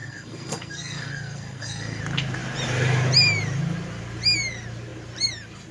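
Newborn kittens mewing: a string of short, high-pitched cries, each rising and falling, about eight in a row, over a low hum.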